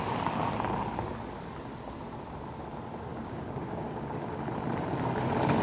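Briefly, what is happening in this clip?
SEAT Leon hatchbacks driving past on cobblestone paving, a steady rush of tyre and engine noise.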